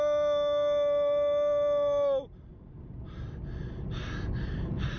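A young man's voice holding one long shouted note at a steady pitch, cutting off about two and a half seconds in. After it comes the low road rumble of the car cabin, with short breathy puffs.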